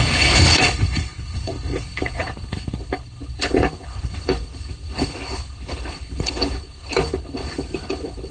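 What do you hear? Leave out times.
Scattered clicks, rustles and scraping of hands working plastic wiring connectors, trim and carpet under a car's dashboard.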